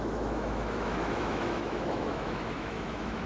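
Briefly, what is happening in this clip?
Heavy diesel trucks on the road: a close pass of a loaded truck with engine and tyre rumble.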